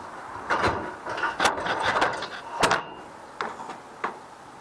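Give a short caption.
Irregular knocks, clanks and rattles of equipment being handled at a work van.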